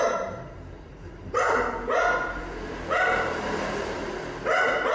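A dog barking repeatedly: about five short barks, some coming in quick pairs.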